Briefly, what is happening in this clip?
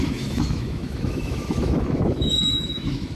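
CSX freight train cars rolling past with a steady low rumble, their wheel flanges squealing in short high-pitched squeals again and again.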